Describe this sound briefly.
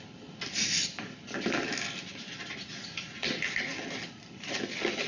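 A hand balloon pump inflating a long latex modelling balloon.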